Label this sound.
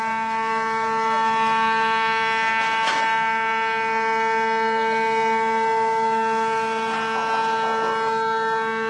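ship horn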